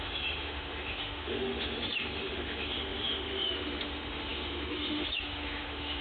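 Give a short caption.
Wild birds calling: many short, high, falling chirps throughout, with three louder sharp downward notes.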